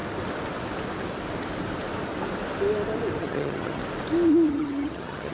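Steady rush of flowing river water, with two short low hums near the middle, about a second and a half apart, the second louder.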